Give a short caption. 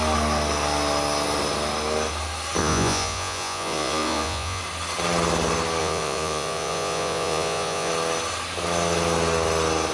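Large 9-inch angle grinder cutting through the catamaran's fiberglass-and-foam cabin roof, its motor whine falling and rising in pitch as the disc is loaded in the cut.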